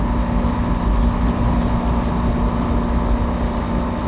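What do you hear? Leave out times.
Passenger train standing at the platform, idling with a steady low rumble and hum.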